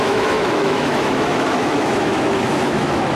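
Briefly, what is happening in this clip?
Several dirt-track race trucks' engines running at speed around the oval in a pack, a loud, steady, continuous mix of engines.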